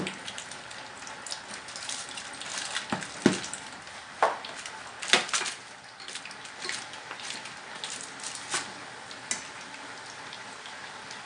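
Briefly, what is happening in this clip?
Pork belly pieces deep-frying in hot oil in a stainless steel pot, frying until golden and crisp for torresmo. A steady sizzle runs throughout.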